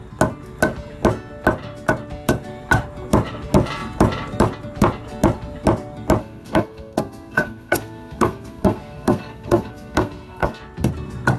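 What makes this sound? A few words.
mortar and pestle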